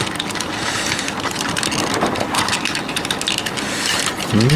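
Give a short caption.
Plastic parts of a transformable Valkyrie toy figure clicking and snapping as they are pressed together and adjusted by hand, in a string of irregular sharp clicks and small knocks.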